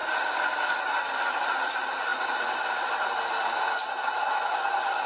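ESU LokSound sound decoder in an HO scale Athearn diesel switcher playing a steady diesel engine idle through the model's small onboard speaker, thin and without low bass. A thin steady high whine and a faint tick about every two seconds run alongside it.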